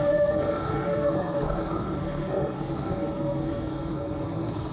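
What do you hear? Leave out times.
Busy road traffic: motorcycles, minibuses and cars passing, a steady mix of engine drone and tyre noise.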